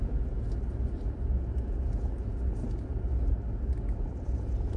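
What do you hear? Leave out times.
A car rolling slowly along a gravel road, heard from inside the cabin: a steady low rumble of engine and tyres on the dirt surface, with scattered faint clicks.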